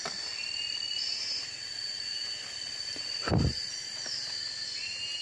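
A steady high-pitched insect drone, with one loud thump about three and a half seconds in.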